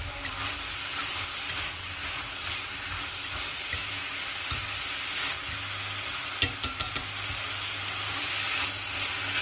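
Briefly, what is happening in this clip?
String beans, prawns and sliced meat sizzling as they are stir-fried over high heat in a stainless steel pot, with chopsticks clicking against the pot as they toss the food.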